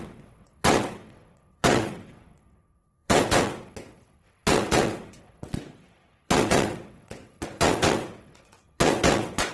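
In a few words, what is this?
rifle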